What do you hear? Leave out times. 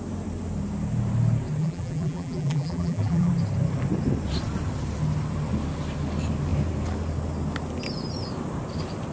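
A distant engine running with a low, steady drone that shifts in pitch a few times.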